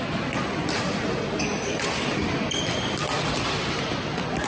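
Badminton rally: rackets striking the shuttlecock with several sharp cracks, the loudest about two and three seconds in, along with short squeaks of shoes on the court floor. A low murmur of voices runs underneath.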